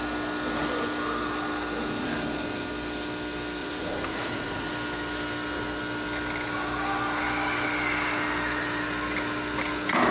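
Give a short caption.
Steady electrical hum in a large gymnasium hall, with faint voices in the background and a few sharp knocks.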